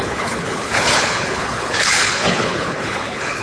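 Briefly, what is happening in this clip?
Ice hockey rink sounds during play.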